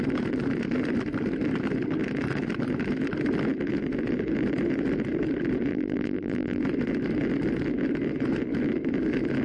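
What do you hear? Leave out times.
Mountain bike ridden over rough ground, heard close up: a steady rushing drone of tyres and wind on the microphone, with constant fine rattling and clicking.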